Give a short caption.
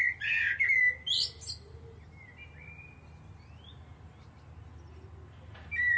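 European robin singing.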